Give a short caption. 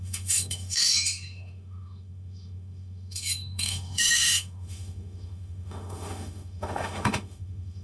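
Thin sheet-metal star ornament clinking against a steel plate as it is handled.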